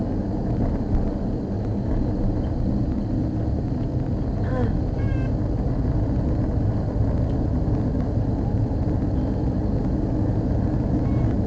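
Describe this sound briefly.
Steady engine and road rumble of a Mitsubishi Delica D:5 driving slowly along a narrow road, heard from inside the cabin.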